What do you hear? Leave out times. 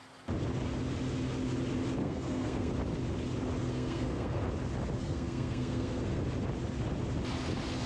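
Harvest machinery engines running steadily in a soybean field, a steady engine drone under heavy rumbling noise.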